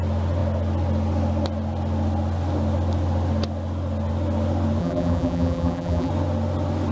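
A harbour ferry's diesel engines running steadily under way: a loud, even low drone, with the rush of the propeller wake behind the boat.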